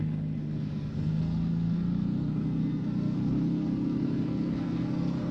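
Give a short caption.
Off-road 4x4 engines running at low revs as the vehicles crawl along a rutted dirt trail, the engine note rising and falling a little.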